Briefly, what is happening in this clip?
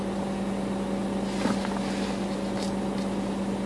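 Steady mechanical hum inside a car.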